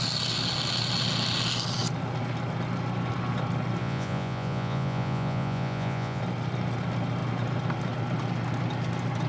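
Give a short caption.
Metal lathe running with a steady hum while a hand deburring tool scrapes the edge of the bore in the spinning workpiece.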